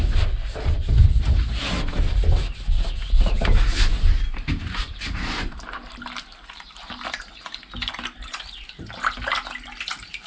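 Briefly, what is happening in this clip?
Irregular knocks and clatter of hands-on work on a van's interior panels.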